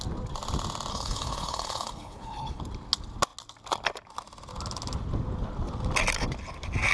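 Airsoft guns firing in rapid full-auto bursts, a fast even rattle of shots, broken by several sharp clicks and knocks, with two short noisy bursts near the end.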